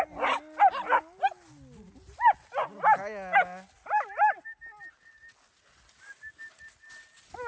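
Puppy yipping and barking in play: bursts of short, high yips over the first four seconds or so, then it goes quieter.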